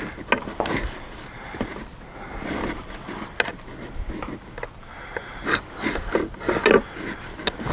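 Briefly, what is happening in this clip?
Footsteps crunching and scuffing over a debris-covered floor, with irregular scrapes and knocks.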